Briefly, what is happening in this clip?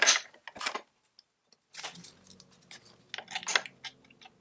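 Cast-iron and steel parts of a Foley Automatic Filer Model 61 saw sharpener being handled and fitted by hand: irregular metallic clicks, clinks and short scraping rasps, with denser clusters of handling now and then.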